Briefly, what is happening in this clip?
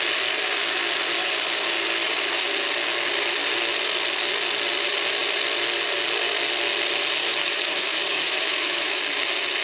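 Two-wheel-drive pulling truck's engine, in a 1950s Chevrolet pickup, running flat out at high revs as it drags the pulling sled.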